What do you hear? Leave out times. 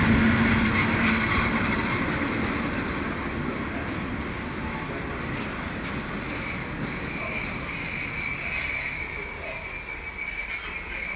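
A freight train hauled by an FS E652 electric locomotive passes close by.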